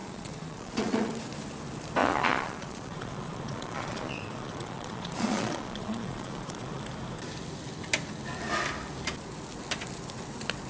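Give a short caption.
Food sizzling as it fries, with scattered clicks of utensils.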